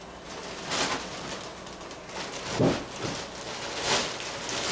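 Rustling of a bag being rummaged through, in swells, with one sharp thump just under three seconds in.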